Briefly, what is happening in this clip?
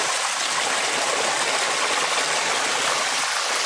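Fast-flowing stream rushing over rocks: a steady, even rush of water.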